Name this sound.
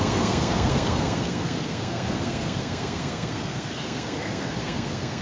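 wind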